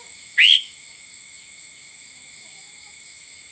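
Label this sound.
bulbul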